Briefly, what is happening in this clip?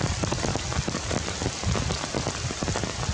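Steady heavy rain falling through forest foliage, a dense, even patter of drops on leaves.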